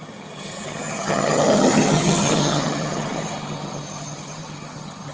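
JetCat P140RX model turbine of an RC jet passing by: a high whine and rushing noise swell to a peak about two seconds in, then fade as it moves away, the whine dropping a little in pitch.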